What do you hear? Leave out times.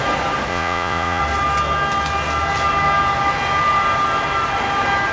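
A steady drone of several held tones sounding together as one unchanging chord, with a low rumble that swells and fades underneath.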